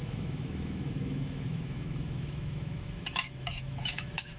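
A metal spoon scraping and clinking against a ceramic plate of spaghetti in quick strokes, about five a second, starting about three seconds in. Before that, a low rumble.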